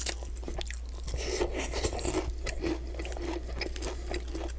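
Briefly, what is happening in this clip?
Close-miked chewing of extra-crispy fried chicken, with irregular crackly crunches of the fried breading.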